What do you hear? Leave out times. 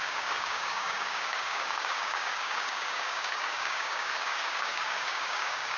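Rain falling steadily, a dense hiss of many small drop ticks.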